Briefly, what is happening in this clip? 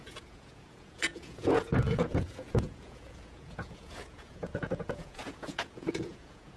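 Metal parts of a rusty hand coffee grinder being handled and taken apart.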